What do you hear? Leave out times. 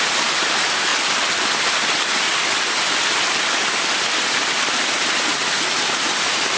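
Steady rushing and splashing of water in a concrete fish tank: water jetting in from inflow pipes, and densely stocked hybrid magur catfish thrashing at the surface as feed is scattered among them.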